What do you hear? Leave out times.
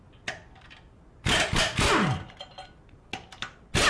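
A power ratchet running in short bursts and winding down after each, backing the bolts of a Subaru EJ257 block's tensioner support bracket out.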